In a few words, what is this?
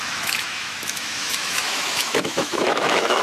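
snow shovel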